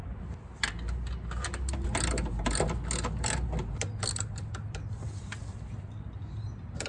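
Socket ratchet clicking in several short runs as new spark plugs are tightened down, with one last run near the end.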